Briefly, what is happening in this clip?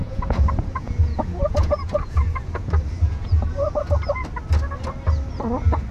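Chickens clucking in short, scattered calls, with sharp clicks and knocks among them.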